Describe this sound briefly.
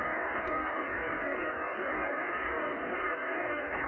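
Yaesu FTdx10 shortwave transceiver in upper sideband being tuned across the 10-meter band: steady band-noise hiss with signals whistling as the dial passes them.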